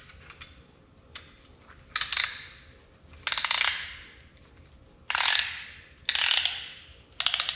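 Piston ring compressor being ratcheted tight around a piston, compressing the rings for installation: six short runs of rapid ratchet clicks, the loudest about five and a half seconds in.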